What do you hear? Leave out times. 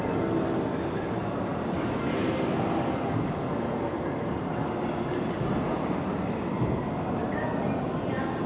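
Steady rumble and hum of trains echoing through a large station platform hall, with a few pitched tones drifting over it as an electric locomotive-hauled train approaches from far down the track.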